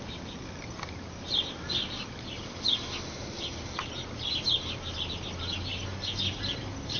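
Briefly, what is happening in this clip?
House sparrows chirping: many short, high chirps in quick runs.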